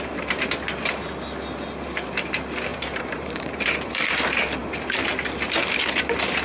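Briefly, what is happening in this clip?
Dry weeds and leaf litter crackling and crunching, with scattered light clicks and knocks, as a metal ladder tree stand is handled and raised against a tree.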